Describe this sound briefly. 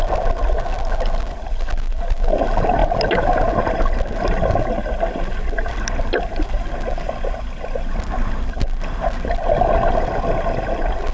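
Muffled underwater sound recorded by a GoPro submerged in a lake.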